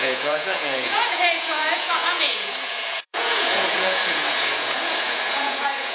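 Handheld hair dryer blowing steadily, a rush of air with a thin steady high whine from its motor. The sound breaks off for a moment about halfway through and comes straight back.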